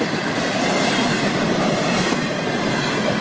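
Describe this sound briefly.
Florida East Coast Railway freight train's cars rolling past, a steady loud rumble of steel wheels on rail with a regular clickety-clack from the wheels crossing rail joints.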